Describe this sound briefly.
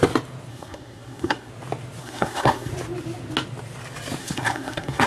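Cardboard product box being opened and handled: scattered sharp clicks, taps and short scrapes of cardboard as its seal is worked at and the sleeve slid off, over a faint steady low hum.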